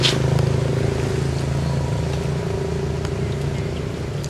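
Low, steady hum of a motor vehicle's engine that slowly fades away, as if it is driving off, with a few faint clicks over it.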